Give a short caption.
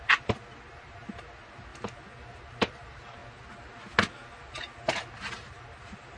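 Kitchen knife cutting down through chocolate-topped fudge and knocking on a plastic cutting board: about seven sharp clicks at uneven spacing.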